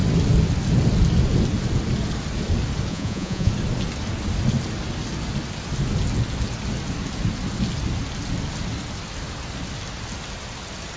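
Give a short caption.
Steady rain with thunder.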